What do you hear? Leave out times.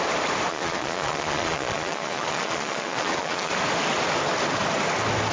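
Shallow river water running over stones, a steady rush.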